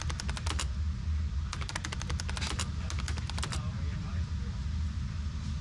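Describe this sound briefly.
Low rumble of an NS ICM 'Koploper' electric train running slowly into a station, heard inside the carriage.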